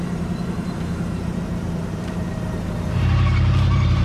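Vehicle engine running with a steady low hum, getting louder about three seconds in, during an off-road recovery of a pickup stuck in a river.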